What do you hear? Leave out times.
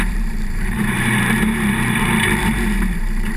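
ATV engine running as the quad rides a rough dirt trail, its pitch rising and falling with the throttle.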